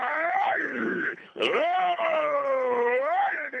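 Radio football commentator's long drawn-out goal cry ('gooool') for a penalty, held in two long breaths with a short break a little over a second in, the pitch swooping up and down. Heard as band-limited AM radio audio.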